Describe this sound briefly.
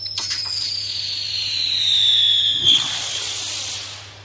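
Weco Twister whistling spinner firework going off: a sudden ignition.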